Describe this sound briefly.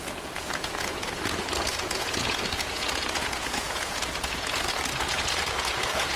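Model train of M6 double-deck coaches rolling past, its wheels clattering on the track as a dense run of fine clicks that builds in loudness.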